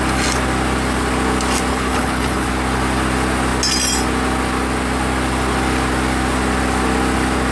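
A few faint metallic clicks, then one brighter, ringing clink about three and a half seconds in, as metal is handled on the steel rail, over a steady background hum.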